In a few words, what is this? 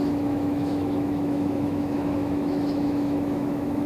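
machinery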